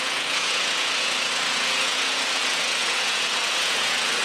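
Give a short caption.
Stock garden tractor engine running steadily at high throttle under load, pulling a weighted stoneboat sled down a dirt track.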